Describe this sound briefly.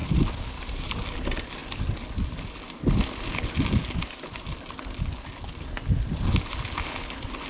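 Mountain bike riding a dirt singletrack: tyres crackling over the dirt and gravel with scattered small rattles and clicks from the bike, under irregular low gusts of wind buffeting the microphone.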